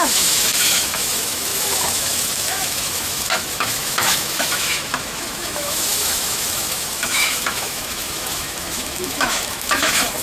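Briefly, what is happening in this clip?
Fried noodles sizzling on a hot flat-top griddle while a metal scraper scrapes and knocks across the griddle plate.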